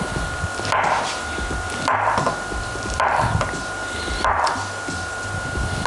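Kitchen knife dicing a block of feta cheese on a chopping board: six sharp knocks of the blade striking the board, about one a second.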